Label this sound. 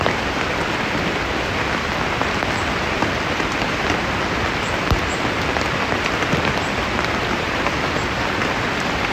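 rain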